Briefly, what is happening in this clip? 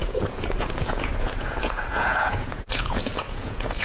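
Close-miked chewing and biting of a soft cheese-baked dish with a crumbly topping: many quick wet mouth clicks and light crunches.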